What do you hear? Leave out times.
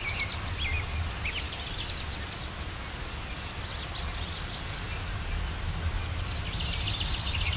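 Birds chirping and trilling on and off over a steady low rumble, the kind of rumble left by wind on the microphone or far traffic.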